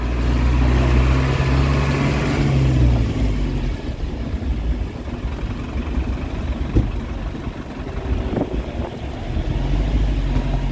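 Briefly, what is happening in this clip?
Game-drive truck's engine running as it drives over a dirt track, with a steady rumble.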